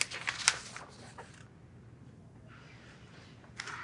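Crisp rustling and handling noises of a grey fabric item being turned over in the hands: a quick flurry in the first second and a half, then room tone, with one more brief rustle near the end.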